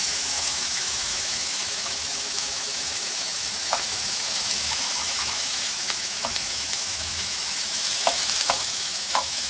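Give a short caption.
Tomato slices, onion rings and green chillies sizzling in oil in a frying pan.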